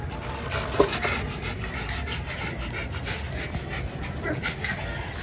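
Puppies and small dogs playing on a concrete patio: light scuffling and small dog sounds, with one sharp click about a second in.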